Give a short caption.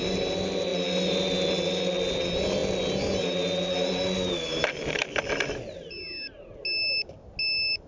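DJI F550 hexacopter's six motors and propellers whining steadily with a wavering pitch, over rough wind buffeting on the onboard camera's microphone.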